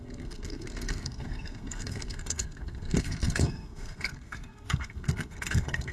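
Small clicks and rattles of a screwdriver tightening a terminal screw on a 30 amp RV plug, with metal parts knocking against the plastic plug body. There is one sharper click about three seconds in.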